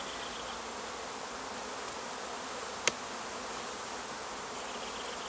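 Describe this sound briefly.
Honeybees from a strong, opened hive buzzing steadily as frames covered in bees are lifted out for inspection.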